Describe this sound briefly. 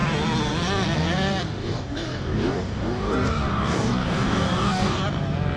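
Dirt-bike engines revving on a motocross track, their pitch rising and falling over and over.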